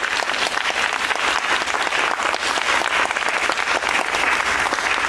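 Audience applauding: many hands clapping in a dense, steady patter that starts to die down near the end.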